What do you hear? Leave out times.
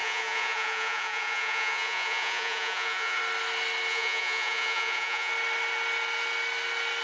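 Oregon corded electric chainsaw running at full speed off the wood, with its built-in sharpening stone pulled against the spinning chain: a steady motor whine over a grinding hiss as the stone sharpens the dulled chain.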